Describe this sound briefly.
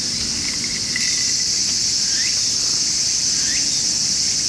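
Steady high-pitched chorus of insects.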